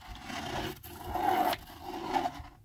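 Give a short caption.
Pen tip scratching over paper as a plastic spirograph gear is pushed around a toothed plastic ring, in uneven strokes that swell and fade, with a few light clicks of the gear teeth.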